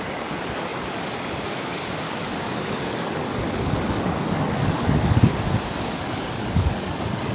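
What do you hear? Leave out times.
Steady wash of small waves breaking on a sandy shore, swelling and easing slowly.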